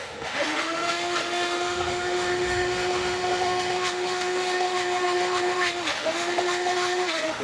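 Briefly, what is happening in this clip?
Hand-held immersion blender running in a stainless steel bowl, blending strawberries, balsamic vinegar and honey into a vinaigrette.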